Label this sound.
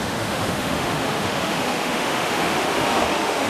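ocean waves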